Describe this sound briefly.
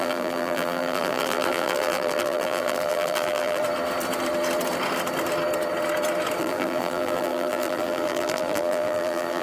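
Homemade ride-on miniature train running along its track, its drive giving a steady multi-tone whine, with scattered light clicks from the wheels on the rails.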